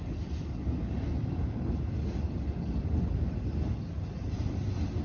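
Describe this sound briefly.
CSX autorack freight train rolling past at close range: a steady low rumble of steel wheels on the rails, with faint clicks as the wheels cross rail joints.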